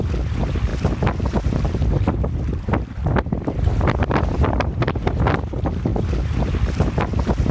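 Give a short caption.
Loud wind buffeting the microphone in gusts, over water washing against a rocky shore.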